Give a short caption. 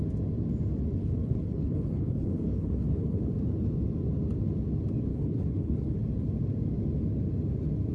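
Boeing 767-400 cabin noise heard from a window seat during the climb: a steady low rumble of engines and rushing air.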